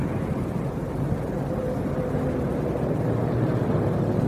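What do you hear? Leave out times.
Steady low engine rumble with a faint hum, slowly growing a little louder.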